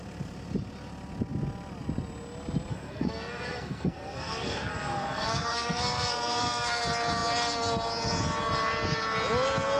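Remote-control model airplane's motor and propeller whining as it flies past, the pitch dipping and rising with throttle and passes, then holding higher and louder through the second half. Gusty low rumbles of wind on the microphone run under it.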